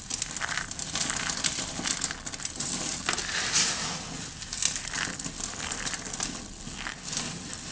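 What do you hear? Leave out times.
Hands rubbing, squeezing and stirring a heap of dry soap curls and broken soap chips: a dense, continuous run of small crisp crackles and crunches that swells and eases unevenly.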